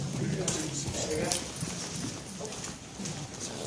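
Indistinct voices murmuring in a hall, with scattered light clicks and knocks throughout.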